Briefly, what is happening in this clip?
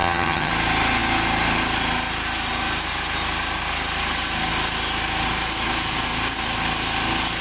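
Walk-behind concrete saw running steadily, its engine driving a diamond blade through wet concrete slab in one continuous cut.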